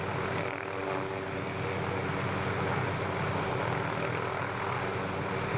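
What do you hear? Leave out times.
MD 500-series light helicopter hovering close overhead, its main rotor beating steadily under a continuous engine whine.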